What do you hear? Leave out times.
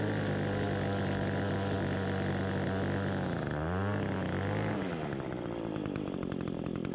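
Echo SRM-225 string trimmer's two-stroke engine running at full throttle while trimming grass.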